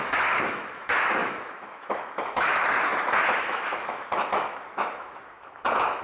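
Gunfire: about ten single shots at irregular intervals, some in quick pairs, each cracking loud and then echoing away over about a second. The loudest shots come at the start, about a second in, and near the end.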